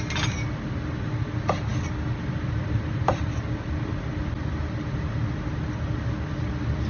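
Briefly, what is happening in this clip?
Chinese cleaver slicing boiled snail meat on a wooden cutting board.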